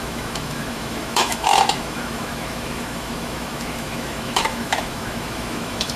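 A serving spoon clinking and scraping against a cooking pot and a glass baking dish as chili is spooned over hot dogs: a few light clicks, a louder cluster about one and a half seconds in, two more clacks a few seconds later and a faint few near the end.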